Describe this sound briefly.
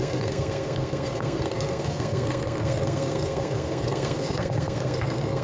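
Fried rice sizzling in a hot pan while a wooden spatula stirs and turns it, over a steady hum.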